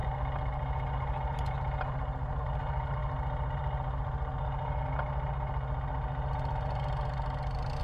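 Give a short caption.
ATV engine running steadily at low speed, heard close up, with a few faint clicks over the top.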